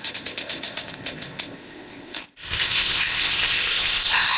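A knife slicing starfruit on a cutting board, quick even chops about five a second. Then, after a cut, tofu pieces sizzling and crackling as they fry in hot oil in a wok, swelling briefly near the end.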